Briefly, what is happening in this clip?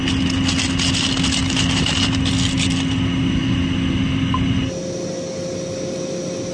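Portable gas camping stove burner running steadily under a cooking pot.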